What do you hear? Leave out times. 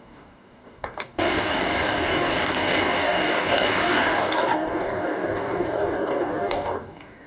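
Drill press boring a 7 mm hole through quarter-inch steel plate with a twist bit, steel chips curling off as it cuts. A few light clicks of handling come first.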